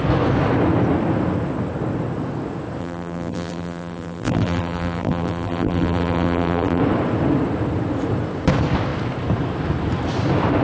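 Aerial fireworks shells bursting: two sharp, loud bangs about four seconds apart, a few smaller pops, and a long rolling rumble between them.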